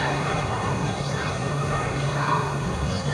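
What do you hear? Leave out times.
Birds chirping, with many faint short calls and whistles over a steady low hum.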